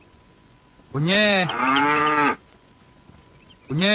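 A cow mooing: a long moo about a second in, with a brief break partway through, then a second, shorter moo at the end.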